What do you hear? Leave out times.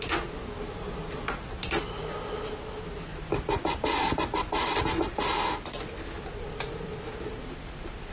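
Keys clicking on a computer keyboard in a quiet room.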